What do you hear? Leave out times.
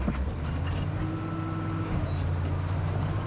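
Caterpillar D7G crawler bulldozer's diesel engine running hard under load while pushing rock.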